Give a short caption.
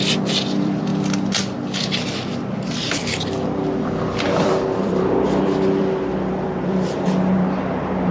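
Paper cover being peeled and handled on a cardboard honeycomb insect carrier: intermittent crinkling, scraping and sharp little clicks, with a few louder snaps spread through. A steady low hum runs underneath.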